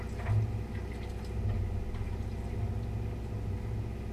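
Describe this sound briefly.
A boat's engine running with a steady low hum, with a few faint knocks and clicks over it.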